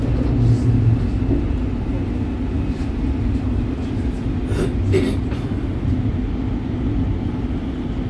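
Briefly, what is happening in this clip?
Siemens Nexas electric suburban train heard from inside the carriage while running between stations: a steady low rumble of wheels on rail with a constant hum. A few brief sharp clicks come late on.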